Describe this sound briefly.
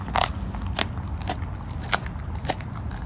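A dog crunching a raw beef rib bone with its back teeth: sharp, irregular cracks of bone, a few much louder than the rest, with quieter chewing between them.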